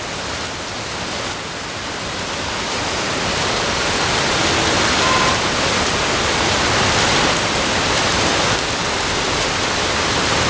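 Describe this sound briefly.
Heavy rain pouring down: a dense, steady hiss.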